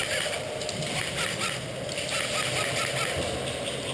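Scattered sharp clicks and cracks of airsoft gunfire, at times several a second, over a steady low mechanical hum.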